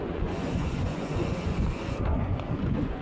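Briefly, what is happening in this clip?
Mountain bike rolling over a plank bridge deck: a steady tyre rumble with scattered clicks as the wheels cross the board joints, mixed with wind noise on the microphone.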